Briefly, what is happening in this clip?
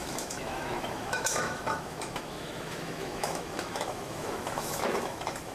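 Gas wok burner running with a steady rush while liquid bubbles hard around prawns in the wok, with scattered metal clinks of the pan and utensils.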